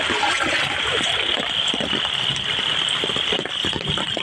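Heavy rain falling with muddy floodwater rushing over the ground: a loud, steady hiss of water with constant small spatters.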